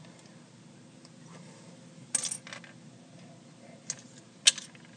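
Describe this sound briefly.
Plastic Lego pieces clicking: a few single clicks.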